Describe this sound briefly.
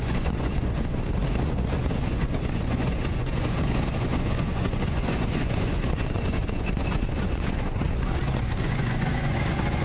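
Cruiser motorcycle engine running steadily at road speed, heard from a camera mounted on the bike.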